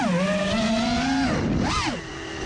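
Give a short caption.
A 5-inch FPV racing quadcopter's brushless motors whining, the pitch rising and falling with the throttle.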